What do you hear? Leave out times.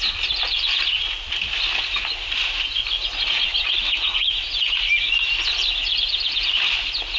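Small birds chirping and trilling in a steady, busy chorus of short high notes, over a faint low hum.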